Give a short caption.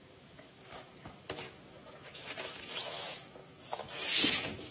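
A vinyl LP's jacket and printed inner sleeves being handled: irregular rustling and swishing as the sleeves slide and rub, with scattered light knocks against the wooden table.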